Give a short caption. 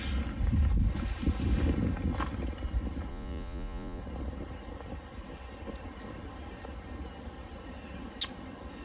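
Rustling and knocking handling noise as a beer can is passed from hand to hand.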